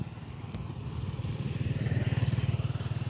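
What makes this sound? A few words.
vehicle engine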